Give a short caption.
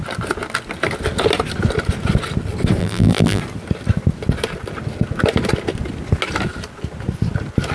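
Irregular light clicks and taps of a thin, cut-down plastic PET bottle being handled as an orchid's roots are pushed into it.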